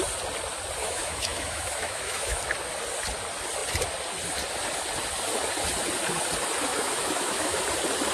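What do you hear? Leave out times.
Shallow rain-fed stream running over a sandy gully bed, a steady babble of flowing water.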